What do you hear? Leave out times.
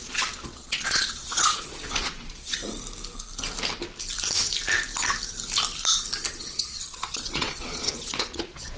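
Close-miked eating sounds: dense, continuous crackling and clicking of chewing and mouth sounds.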